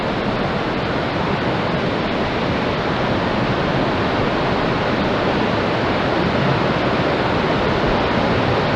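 Steady rushing of the Yadkin River's flowing water, an even, unbroken hiss.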